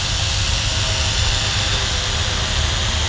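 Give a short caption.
Wind rumbling on the microphone, with the faint, wavering buzz of a small quadcopter's propellers as the Vivitar AeroView circles overhead.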